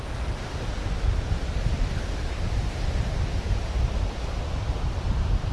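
Strong wind buffeting the camera's built-in microphone with a low, fluttering rumble, over the steady wash of surf.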